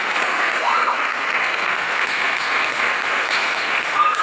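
Audience applauding steadily, with a couple of short whistles heard over the clapping.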